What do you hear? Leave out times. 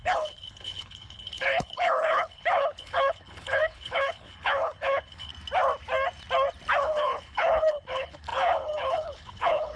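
Beagles barking and baying in quick repeated calls while running a rabbit.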